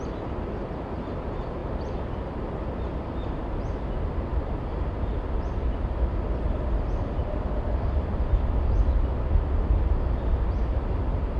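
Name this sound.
train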